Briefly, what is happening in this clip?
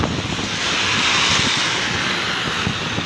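Engine of a Yamaha Aerox scooter bored out to 190 cc, running under way, with wind buffeting the microphone.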